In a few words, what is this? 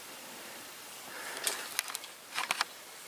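twigs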